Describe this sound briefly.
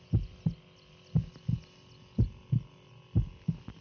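Knapsack sprayer pesticide spraying.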